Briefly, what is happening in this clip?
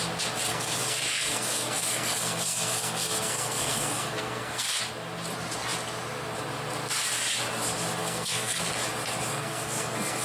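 Sandpaper rubbed by hand over a freshly painted truck door, color sanding Rust-Oleum paint to knock down orange peel.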